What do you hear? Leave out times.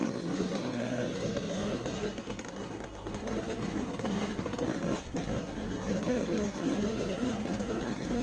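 Yamaha dirt bike engine running under a rider's throttle, the revs rising and falling over rough trail, with scattered knocks and rattles.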